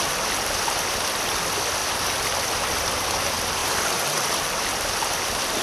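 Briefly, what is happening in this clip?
Fast, muddy floodwater streaming across a road in choppy standing waves: a steady rush of water.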